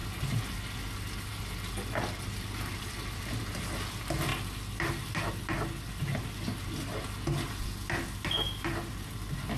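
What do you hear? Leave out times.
Buro (fermented fish with rice), tomatoes and onions frying in a wok with a steady sizzle, while a spatula scrapes and taps against the pan at irregular moments as the mixture is stirred.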